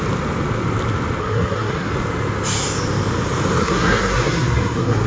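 Honda Vario 125 scooter riding along a road: its single-cylinder engine runs steadily under wind and road noise, with a brief hiss about two and a half seconds in.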